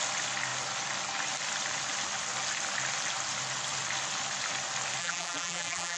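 Chicken shashlik sticks deep-frying in hot oil in a pan: a steady sizzle with small crackles.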